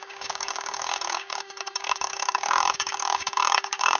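Kitchen knife rapidly chopping and mincing fresh ginger on a cutting board: a fast, uneven run of blade taps against the board, over a faint steady hum.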